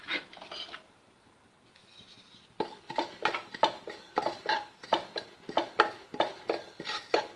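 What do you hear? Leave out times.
A spatula stirring sesame seeds dry-roasting in a ceramic-coated kadai.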